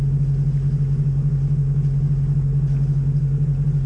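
Sailing yacht's inboard engine running at a steady speed under motor: a loud, even drone with a fast regular pulse.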